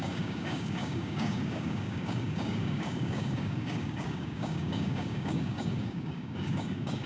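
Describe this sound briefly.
Empty open-top freight wagons of a goods train rolling past, their wheels clicking over the rail joints in a steady, unbroken rumble.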